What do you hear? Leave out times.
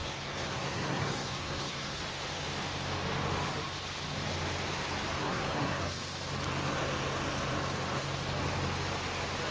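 Motorboat under way at speed: a steady rush of spray and churning water along the hull, with the engine's even drone underneath.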